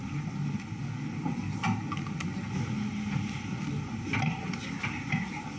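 Steady low rumble of room noise with a few sharp clicks and knocks, the loudest about four and a half seconds in.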